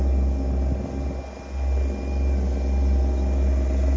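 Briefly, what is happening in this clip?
Engine of a small ride-on tandem roller running steadily as it rolls over sand, under a strong, deep, continuous rumble.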